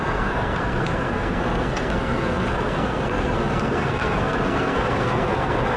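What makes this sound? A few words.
car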